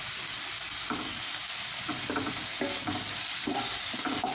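Chopped onions and ginger paste frying in oil in a non-stick kadai with a steady sizzle, while a spatula stirs and scrapes them in short, irregular strokes.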